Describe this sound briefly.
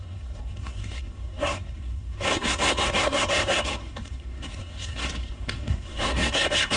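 Hand saw cutting through wood in quick, even back-and-forth strokes.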